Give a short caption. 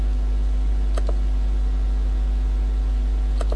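Computer mouse clicking.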